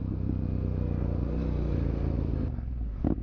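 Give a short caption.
Motorcycle engine running under way with the throttle opening and closing.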